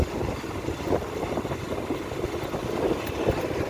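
Motorbike ride: steady engine and road noise, with wind buffeting the microphone.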